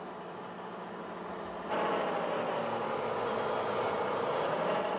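Radio-controlled tipper truck driving, a steady engine-like running sound that gets markedly louder about two seconds in and then holds.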